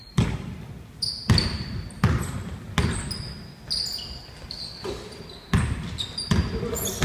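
Basketball bouncing on a hardwood gym floor as it is dribbled, each bounce a sharp thump with reverberation in the large hall, about one a second with a pause in the middle. Sneakers squeak on the floor in between.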